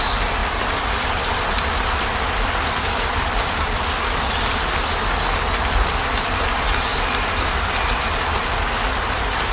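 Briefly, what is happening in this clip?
Heavy rain falling steadily on a minivan's roof and windows, heard from inside the van, with a low rumble underneath. A few louder drips or taps stand out.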